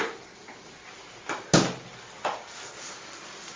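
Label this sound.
texturing comb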